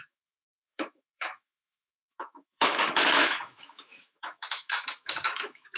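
Knocks and clatter of a portable sewing machine being lifted and set down, with a louder thump about two and a half seconds in, then a quick run of small clicks.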